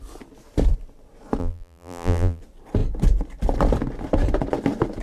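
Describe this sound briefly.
Cardboard hobby boxes and their cardboard shipping case being handled on a table: a series of knocks and thunks.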